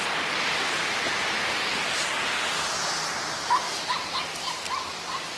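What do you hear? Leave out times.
Steady, faint outdoor hiss of distant surf and wind, with a few faint, short calls from far off.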